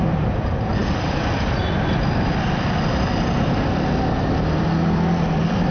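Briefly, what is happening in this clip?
Yamaha R15M motorcycle riding at a steady speed: the single-cylinder engine drones under a constant rush of wind and road noise.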